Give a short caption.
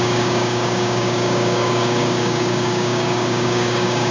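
Belt grinder running with a steel adze held against a 60-grit belt on an 8-inch contact wheel, hollow-grinding the primary bevel.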